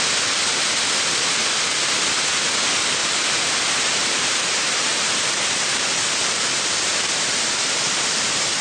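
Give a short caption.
Boonton Falls pouring over its concrete dam spillway, with the river rushing among the rocks below: a loud, steady rush of falling water.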